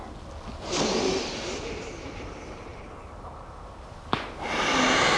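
A person breathing slowly and audibly during a yoga flow, with two long breaths about four seconds apart over a steady background hiss. A single faint click comes between them.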